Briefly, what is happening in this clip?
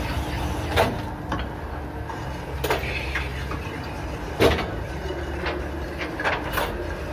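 KMZ passenger lift car running in its shaft at 0.71 m/s, heard from the car roof.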